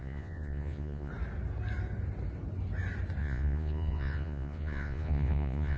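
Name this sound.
crow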